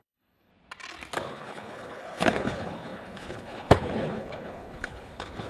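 Skateboard wheels rolling across a smooth skatepark floor, with sharp clacks of the board hitting the ground, the loudest about two and a half and four seconds in. The sound drops out completely for about the first second.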